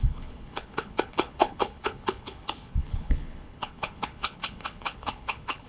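Sponge dauber dabbed and scraped along the edge of a small card stock piece to ink it, a quick run of faint ticks about four or five a second that stops shortly before the end.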